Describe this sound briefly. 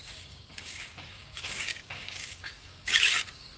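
Irregular clinks and knocks of hard objects being handled.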